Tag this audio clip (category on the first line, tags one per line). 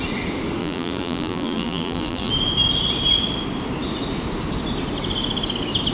Soundscapes > Nature
sound-installation
field-recording
phenological-recording
weather-data
nature
modified-soundscape
alice-holt-forest
data-to-sound
Dendrophone
artistic-intervention
natural-soundscape
raspberry-pi
soundscape